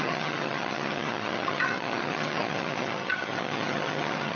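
Two light metallic clinks about a second and a half apart, metal tongs knocking the rim of a stainless steel sauté pan as broth and seafood are poured onto a plate, over a steady background hiss.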